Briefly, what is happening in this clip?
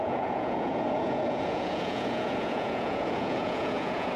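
A passenger train's coaches passing close at speed, their wheels running loudly over the rails.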